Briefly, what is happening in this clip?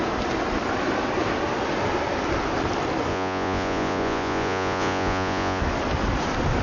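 Kunhar River flowing steadily past its stony bank, a continuous even rush of water.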